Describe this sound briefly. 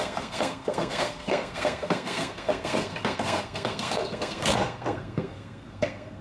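Plastic mandoline vegetable slicer in use: a few sharp knocks as its parts are handled.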